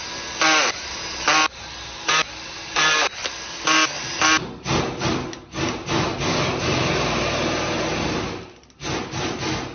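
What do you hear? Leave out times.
Cordless drill-driver spinning bolts into the camshaft bearing caps in a quick string of short bursts.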